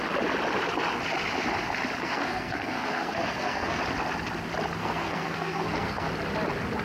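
Small waves lapping and trickling at the water's edge, a steady crackling wash of water noise, with a faint steady low hum underneath at times.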